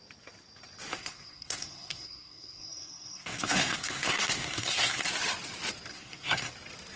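Footsteps crunching through dry leaf litter and rustling past undergrowth, loudest from about three and a half to five and a half seconds in, with a sharp snap about one and a half seconds in.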